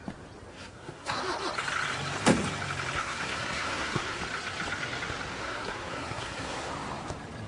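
An old car's engine starts and runs steadily as the car pulls away. A car door shuts with a sharp thud about two seconds in.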